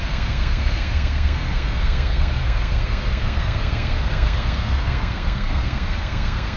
Löhrrondell, square, Koblenz, Deutschland - Löhrrondell 6
Binaural recording of the square. Sixth of several recordings to describe the square acoustically. Rainy street, shop window talk.